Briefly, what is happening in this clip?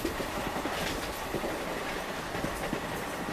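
Indian Railways express train running at speed, heard from inside a passenger coach: a steady rumble of wheels on rails with irregular clicks and knocks over the rail joints.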